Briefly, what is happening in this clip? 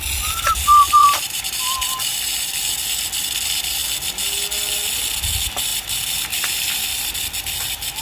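Whistling over a steady hiss of falling water spray: first a few falling whistled glides.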